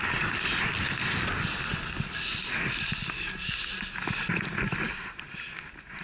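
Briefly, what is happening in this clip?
Skis running through deep powder snow: a steady hiss and rush of snow, with scattered short knocks and scrapes.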